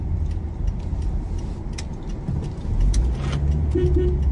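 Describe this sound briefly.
Road and engine noise inside a moving van's cabin: a steady low rumble, with scattered light clicks and rattles.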